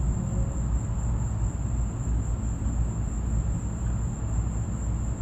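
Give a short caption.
A steady, unbroken high-pitched insect trill, like summer crickets, over a low even rumble of outdoor background noise.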